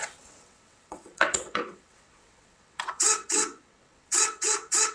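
Small hobby servo motor mounted in a cardboard model, sweeping back and forth on a test run: a short whirring buzz repeated about four times a second, starting about three seconds in after a few light handling knocks.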